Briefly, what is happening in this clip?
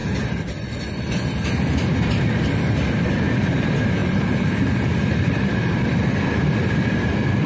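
Freight train's open gondola wagons rolling past close by.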